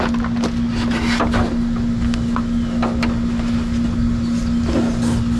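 Chevy Silverado headliner board being worked out of the cab, with scattered light scrapes, rustles and knocks as it rubs against the trim and steering wheel. A steady low hum runs underneath.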